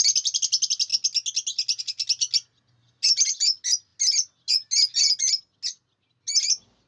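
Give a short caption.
Caged Fischer's lovebirds chirping and chattering.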